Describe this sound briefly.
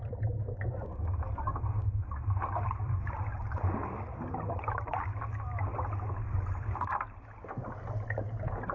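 Water heard from below the surface through a submerged camera: muffled, with a steady low rumble and many small clicks and crackles of moving water.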